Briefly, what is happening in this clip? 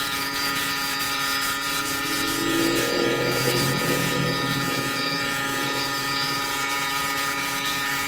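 Small air compressor running with a steady electric hum.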